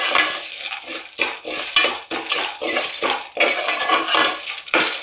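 Metal spoon stirring dry, still unpopped popcorn kernels in oil in a pressure cooker pot: the spoon scrapes and clinks against the metal pan while the hard kernels rattle, in quick irregular strokes.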